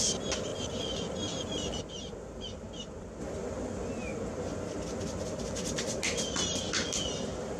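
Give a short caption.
Aerosol spray paint can spraying.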